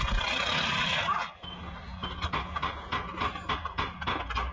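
A loud rushing hiss for about a second and a half, then a steady run of sharp taps, about four a second, from hand-tool work on a car's front wheel hub.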